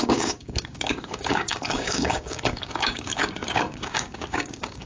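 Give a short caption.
Close-miked eating of soup tteokbokki: about five loud, wet slurps of sauce-coated rice cakes, with chewing and small wet mouth clicks in between.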